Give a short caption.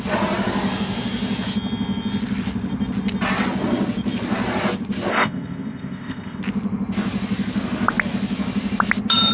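Compressed-air paint spray gun hissing in on-off bursts while spraying paint, over a steady low hum.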